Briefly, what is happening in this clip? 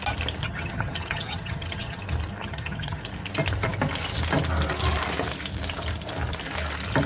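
Hot oil sizzling and popping in a frying pan around pieces of frying red snapper, with a metal spatula scraping and clicking against the pan a few times as the fish is lifted out.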